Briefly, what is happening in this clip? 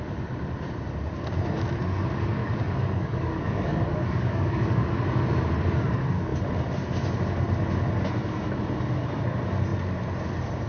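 Cummins ISL9 diesel engine of a NABI 40-SFW transit bus heard from on board, running steadily.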